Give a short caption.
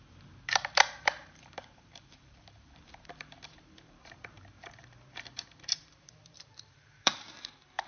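Small precision screwdriver working screws out of a plastic meter case.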